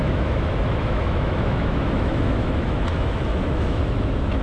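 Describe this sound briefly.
Motorcycle engine running with wind noise on the microphone while riding; late on the wind noise eases as the bike slows, leaving the engine's steady low note.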